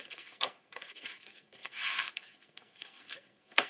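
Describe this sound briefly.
Cardstock being folded along score lines and creased flat by hand: irregular rustling and scraping of card, sliding and pressed against the table.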